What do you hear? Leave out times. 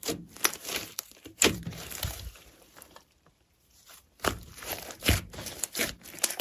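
Hands squishing, pressing and stretching glossy slime mixed with clay and glitter, giving runs of wet, clicky crackles as air pockets in the slime give way.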